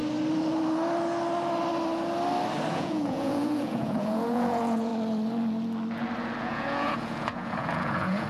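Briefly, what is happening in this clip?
Audi Quattro rally car's turbocharged five-cylinder engine at full rally pace, the revs climbing hard and dropping sharply again and again as the driver shifts gear and lifts for corners.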